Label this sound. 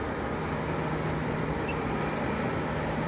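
bulldozer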